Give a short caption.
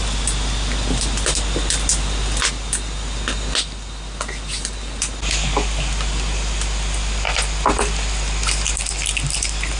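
Wood campfire crackling, with irregular sharp pops and snaps.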